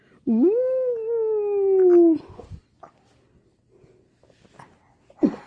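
Alaskan Malamute howling once for about two seconds, a quick rise in pitch followed by a long, slow slide down. A short, sharp sound follows near the end.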